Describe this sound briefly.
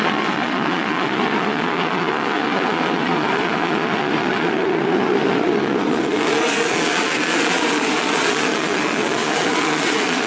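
A pack of 410 sprint cars racing together, their 410-cubic-inch V8 engines running in one continuous loud drone.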